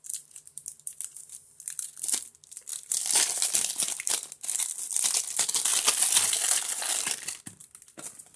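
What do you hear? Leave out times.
Clear plastic film crinkling and tearing as it is pulled off a new plastic brush and its container.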